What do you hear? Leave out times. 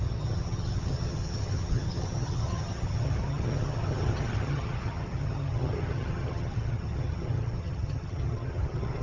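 Steady city street ambience: a low rumble of distant traffic under a faint, constant high-pitched whine.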